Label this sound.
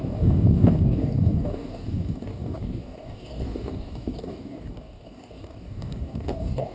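mountain bike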